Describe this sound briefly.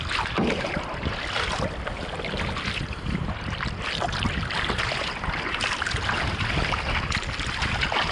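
Water splashing and sloshing against the bow of a Fenn Bluefin-S surfski moving through choppy water, with wind on the deck-mounted action camera's microphone.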